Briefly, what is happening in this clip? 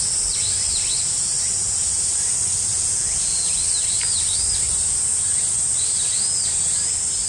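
Summer insect chorus: a steady, high-pitched drone, with runs of short, repeated swooping calls over it.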